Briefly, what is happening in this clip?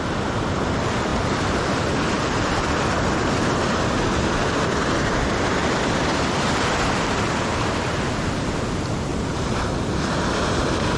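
Ocean surf washing in over shallow, foamy water on a beach, a steady rushing that swells and eases as each wave comes up the shore.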